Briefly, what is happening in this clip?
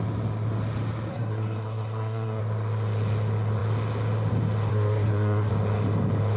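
Case IH tractor and Pöttinger Jumbo loader wagon picking up a grass swath: the tractor's diesel engine running steadily under load, with a low drone and a constant high whine, getting a little louder as it draws near.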